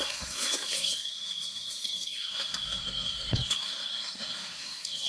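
Steady high-pitched chirring of insects in the background, with a few faint clicks and one sharp thump about three seconds in.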